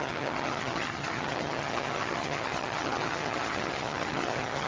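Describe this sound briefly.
A long 5,000-round firecracker belt (sinturon ni Hudas) going off in one loud, unbroken crackle of rapid small bangs.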